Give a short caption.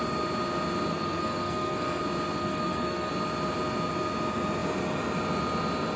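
Helicopter in cruise flight: a steady, loud engine and rotor drone, with a constant turbine whine made of several fixed tones running over it.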